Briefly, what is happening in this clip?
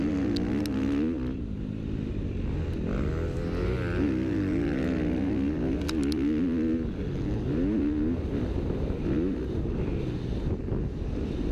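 Onboard sound of a KTM 250F's four-stroke single-cylinder motocross engine under hard riding, its pitch rising and falling over and over as the throttle is opened and shut and the gears are changed.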